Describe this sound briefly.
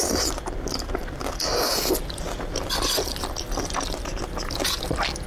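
Close-miked eating sounds: chewing and slurping of wide noodles in red chili sauce.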